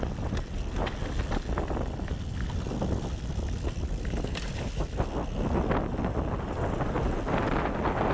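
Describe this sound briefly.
Wind buffeting the camera microphone as a Ghost Riot mountain bike rolls fast down a dirt forest trail, with the tyres rumbling over the ground and the bike rattling and clattering on bumps.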